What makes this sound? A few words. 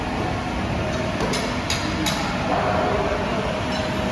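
factory machinery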